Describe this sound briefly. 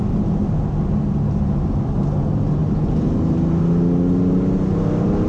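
BMW M3 F80's twin-turbo straight-six with an M Performance exhaust, driving.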